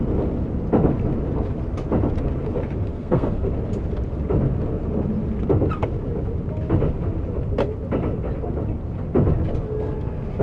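Kintetsu 50000 series Shimakaze limited express running at speed, heard from inside the passenger cabin: a steady low rumble of wheels on rail, broken by irregular knocks and clicks every second or so.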